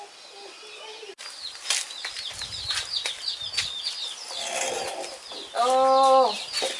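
Domestic chicks peeping: many short, high, falling cheeps overlapping, starting about a second in, with light clicks among them. About six seconds in there is a single louder held call lasting under a second.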